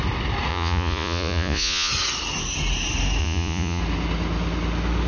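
Nissan 10-ton dump truck's diesel engine running while the truck manoeuvres, with a loud hiss of released brake air lasting about half a second, one and a half seconds in. After that the engine settles into a steady idle.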